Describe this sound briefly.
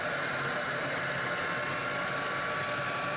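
Snowmobile engine running steadily while under way on a snow trail.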